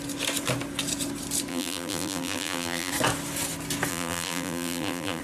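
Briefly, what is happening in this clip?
Paper envelopes rustling and sliding against each other and the cutting mat as they are handled and folded.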